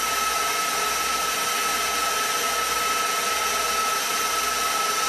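KitchenAid stand mixer motor running steadily, driving the pasta press attachment as it pushes egg-noodle dough through the rigatoni die. It is an even motor noise with a thin, steady high whine.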